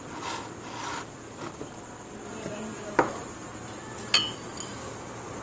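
Crockery handled on a tabletop: a ceramic mug and glass bowl shifted about with soft rubbing, a sharp knock about two and a half seconds in and a short ringing clink a second later.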